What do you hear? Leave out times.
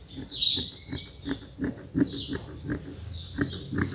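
Large dressmaker's scissors cutting through thin knit fabric: a steady run of quick snips and blade clicks.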